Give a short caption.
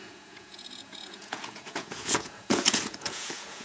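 A small cardboard camcorder box being handled and its lid opened: hands scraping and tapping on the cardboard.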